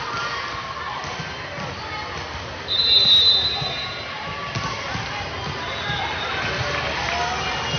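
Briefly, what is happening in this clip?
Indoor volleyball rally in a large hall.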